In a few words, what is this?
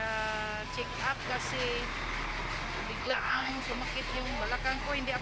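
speech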